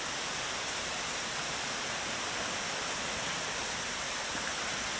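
Steady rush of water from a distant waterfall, an even unbroken noise, with one faint click near the end.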